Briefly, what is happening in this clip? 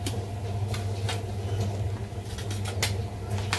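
Bricklaying trowel scraping and tapping on wet mortar and hollow clay bricks.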